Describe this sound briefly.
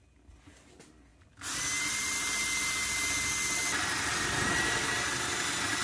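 Ridgid cordless drill running, first in a brief burst.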